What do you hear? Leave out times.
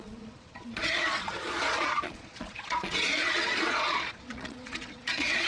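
Water poured from a jug into a steel pot of fried chicken masala.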